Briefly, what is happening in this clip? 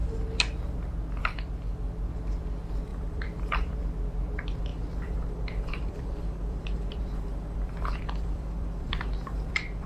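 Close-up massage contact noises: scattered sharp clicks and crackles as hands and a wooden massage tool work the neck and shoulders, over a steady low hum.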